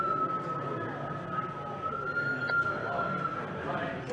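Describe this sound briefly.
Indistinct chatter of visitors in a busy exhibition hall.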